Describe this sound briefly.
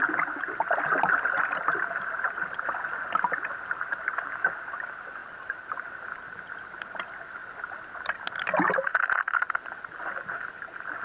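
Muffled underwater sound through a submerged camera.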